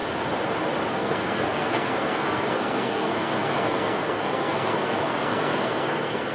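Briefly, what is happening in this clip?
A passenger train running along the platform.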